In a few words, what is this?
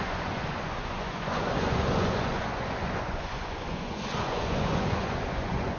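waves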